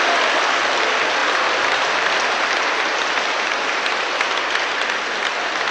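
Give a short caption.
Spectators applauding, the clapping slowly easing off.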